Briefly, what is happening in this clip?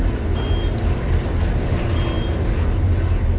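Otis traction elevator car travelling up the hoistway: a steady low rumble of cab ride noise.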